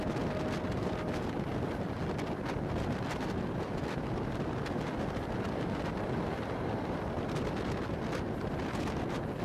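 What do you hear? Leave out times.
Passenger train running at speed, heard from a carriage window: a steady rumble of wheels on rail mixed with wind rushing over the microphone, with scattered clicks.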